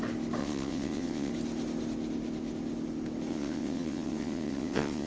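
Coloured pencil rubbing on a small paper art card as an area is coloured in blue, over a steady low hum, with a single short tap about four and a half seconds in.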